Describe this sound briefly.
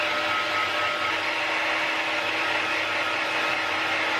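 Handheld hair dryer running steadily, blowing hot air onto wet hair, with a faint steady motor hum under the rush of air.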